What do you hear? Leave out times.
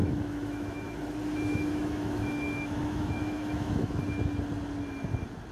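Hidromek 102B backhoe loader's diesel engine working under load while it moves dirt, its note rising and falling with the throttle.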